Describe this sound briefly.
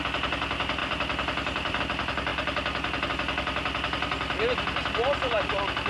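The engine of a small outrigger boat running steadily under way, a fast even chugging.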